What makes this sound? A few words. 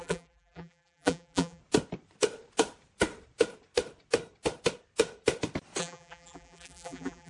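mallet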